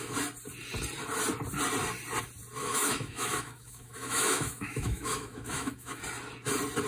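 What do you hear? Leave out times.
Pasta dough of semolina, flour and egg being kneaded by hand on a floured wooden board: irregular rubbing and pushing strokes as the dough is pressed and folded against the wood.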